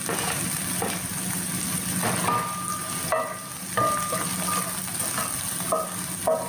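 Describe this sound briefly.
Vegetable strips (carrot, green beans, bell pepper) sizzling in hot oil in a nonstick pan as they are stir-fried, with a steady sizzle and repeated clicks and scrapes of the spoon against the pan.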